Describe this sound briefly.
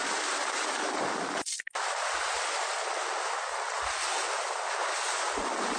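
Wind buffeting the microphone over water rushing and splashing past a moving small boat, swelling and easing.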